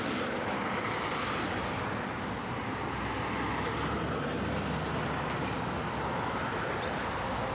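Steady road traffic noise from a city street, swelling slightly around the middle.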